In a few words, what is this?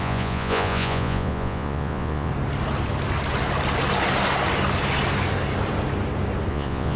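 waves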